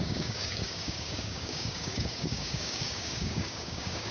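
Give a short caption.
Wind buffeting the microphone of a phone riding in a moving safari jeep, in gusts that swell and fade, over the low rumble of the vehicle on a dirt track.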